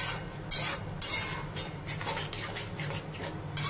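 A flat metal spatula scraping and knocking against a metal kadhai while stirring minced beef with yogurt, in several sharp strokes. The mixture is being bhuna-fried until its water dries off.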